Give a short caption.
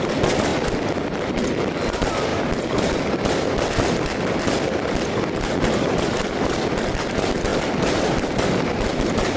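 Aerial fireworks going off in a rapid, unbroken barrage, bangs and crackle packed close together throughout.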